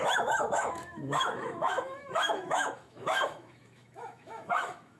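A dog barking repeatedly, in fast runs of barks for the first few seconds, then single barks spaced further apart.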